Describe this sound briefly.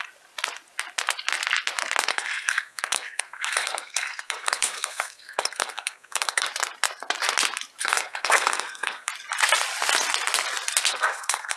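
Spruce boughs rustling and their twigs crackling and snapping as they are handled and draped over a wooden pole tripod, with footsteps crunching on snowy ground.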